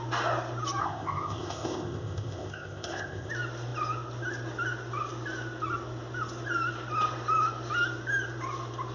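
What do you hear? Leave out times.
Miniature pinscher whimpering.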